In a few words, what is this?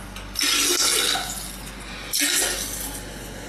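water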